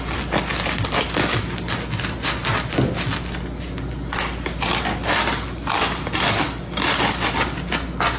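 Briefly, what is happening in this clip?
A new bread knife sawing back and forth through the hard crust of a freshly baked sourdough loaf, in a series of short scraping strokes.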